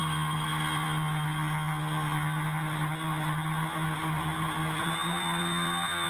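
Multirotor (tricopter) motors and propellers humming steadily at a near-constant pitch, with a thin high electric motor whine above the hum.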